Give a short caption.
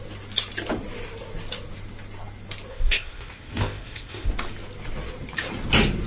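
Eating by hand: scattered wet clicks and smacks from chewing and from fingers working rice and curry on paper plates.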